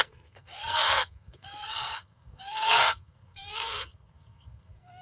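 Barred rail (tikling) calls played from a lure speaker: six harsh, raspy calls about one a second, each starting with a quick rising note. The last call is weaker.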